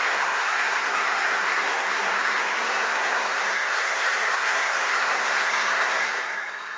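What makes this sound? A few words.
electric motor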